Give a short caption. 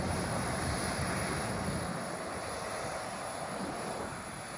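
Boeing 737-400's CFM56 jet engines running at low taxi thrust as the airliner rolls by, a steady jet rush with a high whine. Underneath, a low rumble swells and fades irregularly.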